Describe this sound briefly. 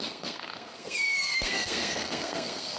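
Fireworks going off: a string of sharp bangs.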